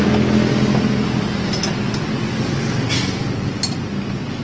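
A motor vehicle engine running nearby, a steady low hum that fades after the first second or two. A few light metallic clicks of a hand wrench on a motorcycle's front axle nut come through over it.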